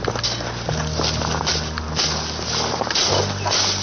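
Machete swishing through and chopping leafy desmodium fodder stems, with rustling leaves: a run of sharp cuts, the strongest ones in the second half.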